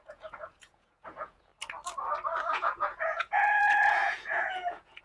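A rooster crowing: short choppy calls from about half a second in build into one long held note around three and a half seconds in, the loudest part, which breaks off shortly before the end.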